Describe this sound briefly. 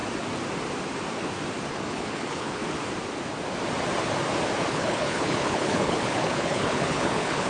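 Rushing water, steady: first a small forest stream.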